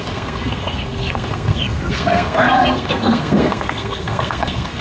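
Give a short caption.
Ducklings peeping while they peck feed from a plastic basin, their bills clicking against the plastic.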